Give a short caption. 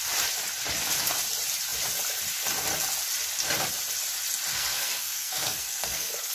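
Chayote, green beans and shredded chicken sizzling in a nonstick frying pan, a steady hiss, while a silicone spatula stirs and turns them with irregular scraping and tossing sounds.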